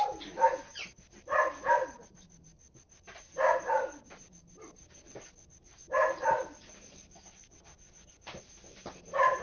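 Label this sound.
animal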